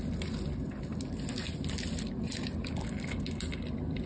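Slime being squeezed and stretched by hand, making faint sticky crackles and small pops, with one sharper pop a little past three seconds in.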